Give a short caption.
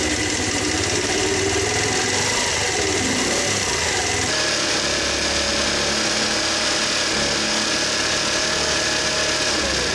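A hand-cranked sugarcane juice press being turned, ending in a fast rattle.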